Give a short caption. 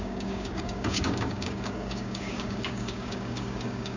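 Mechanical wind-up timer of a running Oster compact countertop toaster oven ticking steadily over a low, even hum from the oven, with a few louder single clicks.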